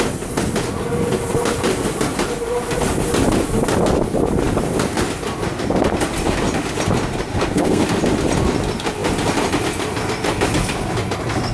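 Meitetsu electric train passing close by, its wheels clattering over the rail joints in a run of rapid clicks. Near the end the clatter fades and a steady high tone begins.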